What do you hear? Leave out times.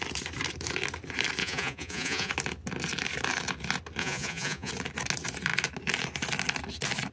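Backs of fingernails scratching and tapping on a surface.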